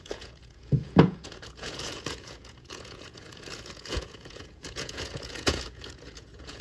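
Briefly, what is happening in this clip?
Thin clear plastic bag crinkling as it is snipped open with scissors and a plastic model-kit sprue is pulled out of it. A few sharp clicks stand out.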